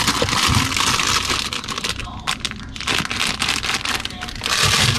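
Clear plastic bag of fresh ramen noodles crinkling and rustling in uneven bursts as it is grabbed and pulled off a refrigerator shelf, louder near the end.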